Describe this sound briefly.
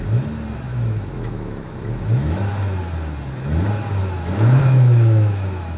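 Exhaust note of a 2020 Honda Civic Hatchback's 1.5-litre turbocharged four-cylinder, heard at the rear of the car.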